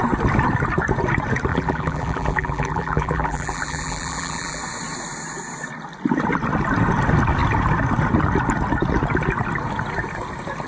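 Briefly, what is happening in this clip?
Scuba diver breathing through a regulator, heard from inside the camera's underwater housing: long bursts of exhaled bubbles gurgling and rumbling past.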